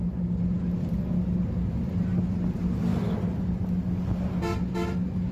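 Steady hum and road noise of a vehicle driving across a bridge, with another vehicle rushing past about two and a half seconds in. Near the end a vehicle horn gives two short toots in quick succession.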